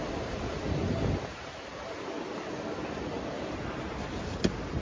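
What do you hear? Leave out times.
Street ambience: a steady low rumble of traffic with wind on the microphone.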